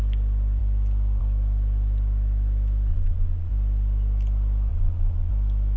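Steady low hum, with a few faint clicks of a metal spoon against a glass bowl as someone eats sheer khurma.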